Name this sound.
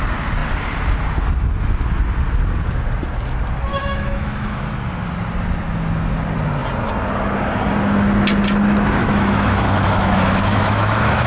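traffic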